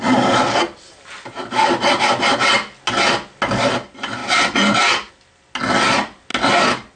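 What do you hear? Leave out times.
Coarse bastard file rasping along the sawn edge of a 3.2 mm aluminum plate clamped in a vise.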